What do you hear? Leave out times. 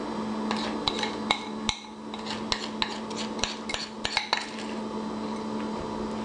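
A spoon scraping and clicking against a bowl while scooping sticky marshmallow-coated rice cereal into a glass dish.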